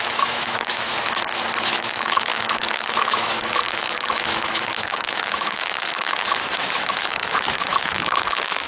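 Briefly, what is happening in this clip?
Light rain, a sprinkle, falling on an umbrella held just over the microphone: a dense, steady spatter of many small drops.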